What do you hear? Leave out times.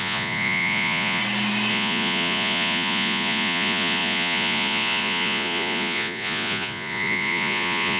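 Breville centrifugal juicer motor running steadily at high speed.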